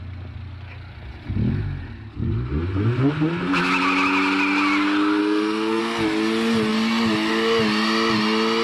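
Front-wheel-drive Honda Civic sedan idling, blipped twice, then revved up and held at high revs against the rev limiter with brief regular dips. From about four seconds in, its spinning front tyres squeal loudly on concrete in a burnout.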